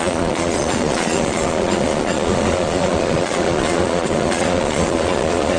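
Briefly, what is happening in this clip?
Class 90 electric locomotive hauling coaches, pulling out slowly.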